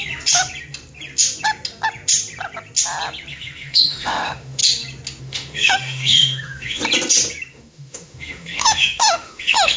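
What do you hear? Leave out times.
Sun conure chattering.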